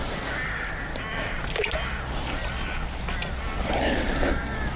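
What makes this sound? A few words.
bird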